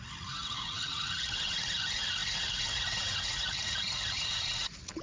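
Spinning reel being cranked, a steady gear whir as line is reeled in, stopping abruptly about five seconds in, followed by two sharp clicks.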